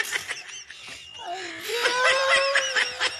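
People laughing hard in quick, repeated bursts, with a long drawn-out high squeal of laughter from about halfway through.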